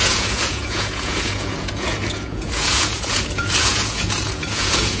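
Crisp fried bitter gourd chips crackling and rustling as hands toss and turn them on a paper-towel-lined plate: an uneven run of faint crunchy rustles.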